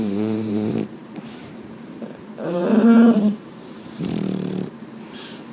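Boston terrier snoring as it dozes: four pitched, low snores about a second each, coming with its breaths, the third the loudest.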